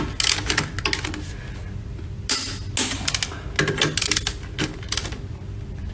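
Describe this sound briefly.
Hand tools clicking and clinking against the metal split coupling of a Grundfos NBS pump as its bolts are tightened. Several sharp metallic clicks come at irregular intervals, some in quick pairs, with quieter rattling between them and a faint steady hum underneath.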